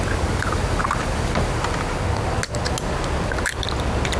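Eggs being cracked with a metal spoon: a handful of sharp, separate taps and shell cracks, the clearest about two and a half and three and a half seconds in, over a steady low background hiss.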